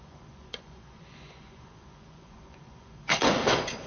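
A faint click under a second in, then a little over three seconds in a pressurised plastic Coke bottle holding petrol bursts with a loud, sharp bang, followed by the rush of the petrol catching fire.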